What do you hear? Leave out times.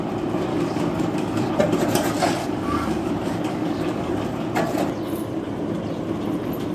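A machine running steadily with an even low drone.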